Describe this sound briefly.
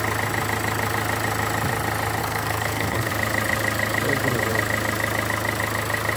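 Renault 1.5 dCi four-cylinder turbodiesel idling steadily, with its timing belt and tensioner freshly replaced, and the engine running well.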